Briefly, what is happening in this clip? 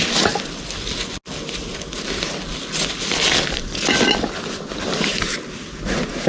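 Rustling and crinkling of a fabric stuff sack being pulled from a backpack and opened by hand, with a few sharp clicks.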